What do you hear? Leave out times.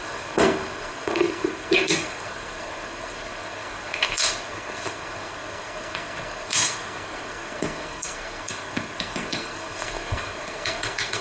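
Stainless Taurus .44 Remington Magnum double-action revolver being handled: sharp metallic clicks and clacks of its action and cylinder.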